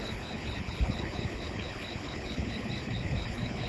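A cricket chirping steadily and faintly, a high-pitched pulse repeating about five times a second.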